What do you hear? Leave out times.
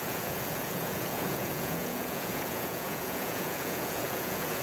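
Heavy rain pouring down onto wet pavement, driven by high wind, in a steady, unbroken rush of noise.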